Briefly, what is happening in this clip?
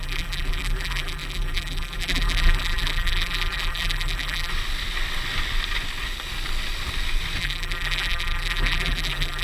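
Mountain bike rolling along a dirt track. The Hope Pro 4 rear hub's freehub ratchets with a fast, steady buzz over the rumble of the tyres on the dirt and some wind on the microphone.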